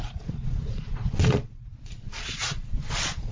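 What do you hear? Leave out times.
Plastic lid of a fermentation bucket being handled and pried off: irregular knocks, clicks and scrapes of plastic on plastic.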